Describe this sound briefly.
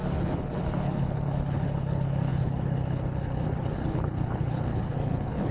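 A motorcycle on the road, with steady engine and road noise.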